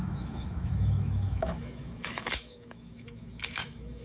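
Glock 19X 9mm pistol being loaded: after some soft handling, a pair of sharp clicks as the loaded magazine seats in the grip, then metallic clacks of the slide being worked. The loudest snap comes at the very end, as the slide runs forward.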